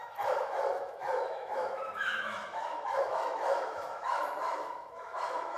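A puppy barking and yipping over and over while playing tug with a rope toy, in short calls that follow one another every fraction of a second.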